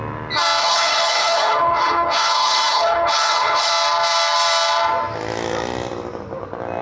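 Locomotive horn on an approaching passenger train, sounding one loud, steady chord for about four and a half seconds. Its sharper upper notes cut in and out several times. The horn stops and a quieter rumble of the train follows.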